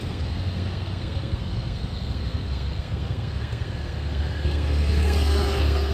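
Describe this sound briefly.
Street traffic: a steady low rumble of vehicles.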